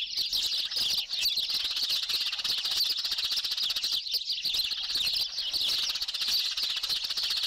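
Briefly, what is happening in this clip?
Many sparrows chirping together in a dense, continuous chatter.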